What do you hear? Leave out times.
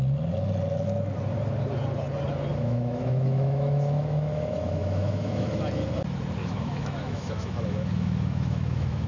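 Performance cars driving off one after another, engines revving up and dropping back in several sweeps. Among them are a BMW M3 saloon's V8 and a BMW M4's twin-turbo straight-six.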